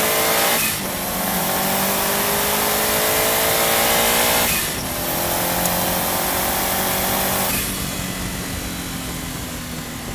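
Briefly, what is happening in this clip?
Subaru Impreza's flat-four engine accelerating hard.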